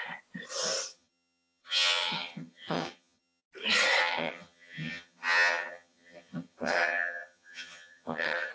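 A woman breathing hard from exertion during lunges: short, forceful huffing breaths about once a second.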